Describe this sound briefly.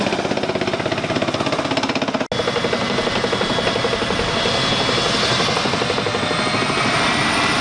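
M1 Abrams tanks driving: the high whine of the AGT1500 gas turbine over the rapid clatter of steel tracks, in several short clips joined by cuts.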